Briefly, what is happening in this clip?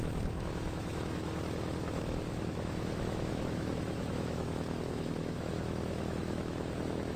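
Rutan Long-EZ's pusher-propeller piston engine starting.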